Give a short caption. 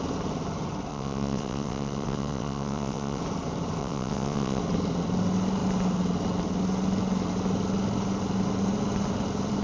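The small engine of a homemade single-ski snowmobile runs under way.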